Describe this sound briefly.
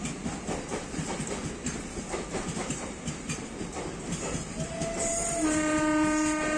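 Loaded container flat wagons of a goods train rolling past at speed, the wheels clattering steadily over rail joints.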